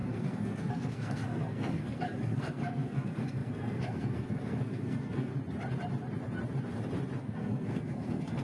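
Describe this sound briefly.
Park toy train running at a steady pace, a continuous low rumble heard from on board.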